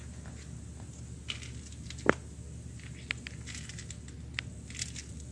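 Two kittens play-fighting on a fleece towel: faint rustling and scratching of paws and claws on the fabric, with scattered small clicks and one sharper tap about two seconds in, over a steady low hum.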